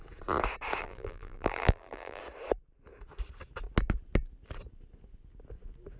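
Handling noise on a hand-held camera's microphone: rough rubbing and scraping for the first few seconds, then a series of sharp knocks and clicks.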